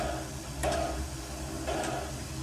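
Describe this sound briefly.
Narrow-gauge steam locomotive working.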